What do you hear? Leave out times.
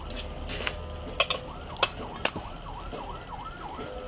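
Heavy cleaver chopping goat meat and bone on a wooden block.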